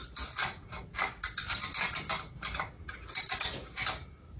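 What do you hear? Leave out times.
A wrench backing off a steel nut on a bead roller's bearing-block bolt: a run of light, sharp metallic clicks in small irregular clusters.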